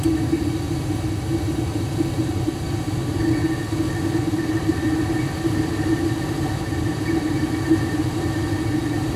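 80% gas furnace running with its main burners lit: a steady rumble of the flames with a constant low hum. This is the normal run after the pilot has been proven and the main gas has come on.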